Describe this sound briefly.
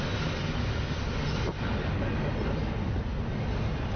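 CSX intermodal freight train of double-stacked container well cars rolling past close by: a steady heavy rumble of steel wheels on rail, with brief high-pitched wheel squeals now and then.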